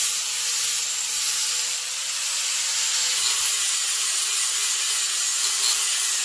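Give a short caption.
Electric angle grinder grinding a steel plate: a steady grinding hiss over the motor's hum.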